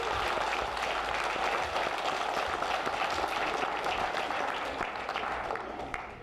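An audience of schoolchildren applauding: many hands clapping together, thinning out and dying away near the end.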